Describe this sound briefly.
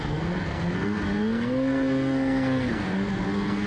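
Snowmobile engine running at trail speed, heard from the rider's seat.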